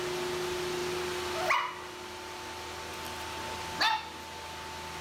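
Puppies giving two short, high yaps, a couple of seconds apart.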